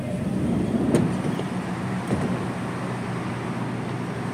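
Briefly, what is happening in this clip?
Inside a C751B train car: a steady hum and whir from the train.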